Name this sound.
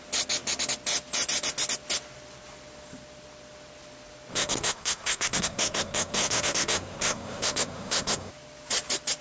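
spray can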